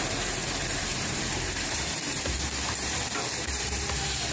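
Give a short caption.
Chopped shallots and garlic sizzling in hot oil in a wok as they are sautéed until fragrant, with a few light clicks.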